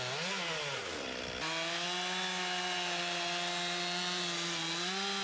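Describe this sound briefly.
Stihl two-stroke chainsaw running at high revs, cutting lengthwise along a log, its pitch wavering slightly with the load.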